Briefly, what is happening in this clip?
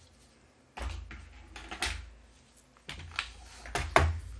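Cardstock handled and laid on a Stampin' Up! paper trimmer: scattered taps, clicks and knocks of card and plastic.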